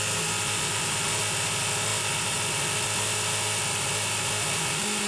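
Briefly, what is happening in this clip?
Portable fire pump's engine running flat out at high, steady revs.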